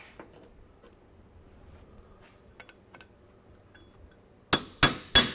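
Hammer driving a Mac Tools RBRT extractor socket down onto a rounded-off bolt to make it bite: four sharp, ringing metal-on-metal strikes about three a second, starting near the end, after a few faint clicks of the socket being set in place.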